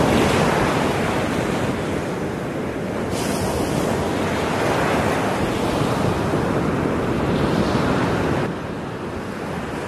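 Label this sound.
hair dryer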